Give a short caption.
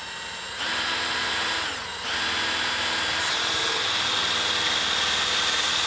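Cordless drill driving a spade bit through plywood.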